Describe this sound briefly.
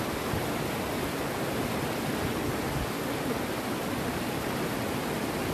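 Shallow river rapids rushing over rocks below a weir: a steady, unbroken noise of white water.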